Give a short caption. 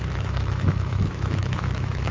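Swaraj tractor's diesel engine running steadily as it pulls a rotary tiller through a flooded paddy field. Rain falls on the water throughout, as a steady hiss with many small drop ticks.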